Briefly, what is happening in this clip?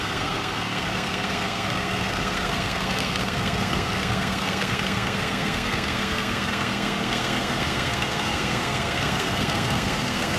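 Yamaha MT-10's crossplane inline-four engine with an Akrapovic exhaust, heard from the moving bike at a steady cruise.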